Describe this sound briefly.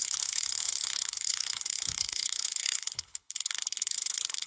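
Okuma Magda Pro 20DXT line-counter trolling reel being cranked to wind monofilament backing onto its spool: a steady mechanical whir of fine, rapid clicks.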